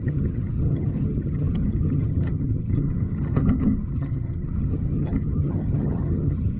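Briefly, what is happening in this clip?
Steady wind rumble buffeting the microphone during a fast ride.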